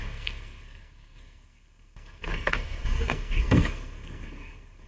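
Plastic bottle of fish sauce being handled: a short pour onto raw meat in a plastic basin, then a run of sharp clicks and knocks, the loudest two a second apart, as the bottle is taken away and set down.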